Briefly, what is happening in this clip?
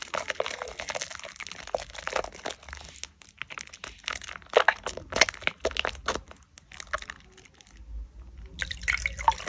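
Soapy hands squeezing and kneading a thick lather of Dove shea butter bar soap: rapid squelching and crackling of foam bubbles.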